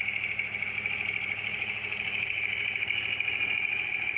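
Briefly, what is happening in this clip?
Heavily loaded diesel trucks labouring uphill.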